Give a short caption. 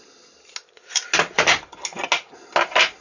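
Metal clicks and clinks of a mortise cabin lock being handled by hand: its steel case and the follower parts knocking and rubbing together in several short bursts, with quiet gaps between them.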